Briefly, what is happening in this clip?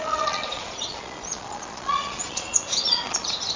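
Several small songbirds chirping and twittering in the trees, many short high calls coming thick and fast, over steady low background noise.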